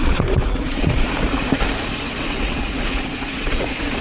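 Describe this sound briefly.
Specialized Status 140 mountain bike descending a loose, rocky trail.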